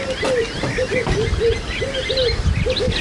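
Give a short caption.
Birds calling in the bush.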